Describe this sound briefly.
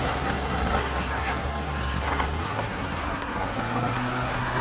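A vehicle engine running with a low, steady hum.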